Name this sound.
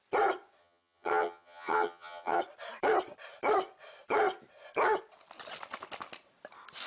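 dog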